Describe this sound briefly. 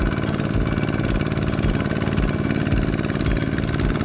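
Kubota ZT155 walking tractor's single-cylinder diesel engine running steadily with a regular low thud, pulling a loaded trailer through deep mud.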